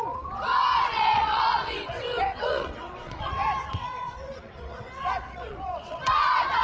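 A group of young boys shouting a football cheer in unison, in two loud bursts, about half a second in and again about five and a half seconds in, with scattered single shouts between.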